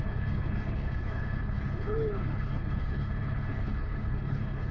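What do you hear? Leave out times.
Helicopter running steadily, a constant turbine whine of several steady tones over a heavy rotor and engine rumble.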